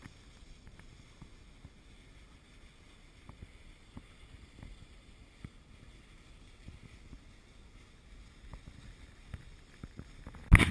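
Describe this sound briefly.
Cross-country skis sliding in a snow track, a soft scraping with faint ticks of pole plants, picked up by a body-mounted camera.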